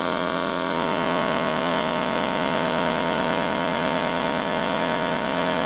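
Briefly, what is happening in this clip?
Goodyear 20-gallon oilless air compressor.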